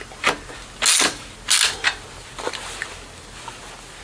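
Spanner working the saddle clamp nuts on a bicycle seat post: a few short scraping strokes, the two loudest a bit over a second in and about half a second apart, then stillness.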